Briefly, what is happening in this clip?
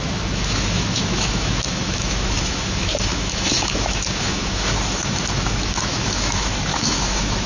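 Chow chow puppy gnawing and biting into a hard raw quince: faint, irregular crunches and wet clicks of teeth on the fruit.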